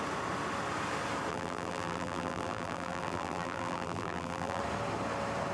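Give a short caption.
T-55-based tracked armoured recovery vehicle driving on sand: its V12 diesel engine running and its steel tracks clattering, with a steady whine held throughout.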